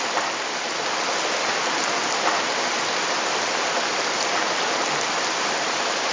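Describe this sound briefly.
Steady rain falling, a continuous hiss with a few sharper single drop sounds.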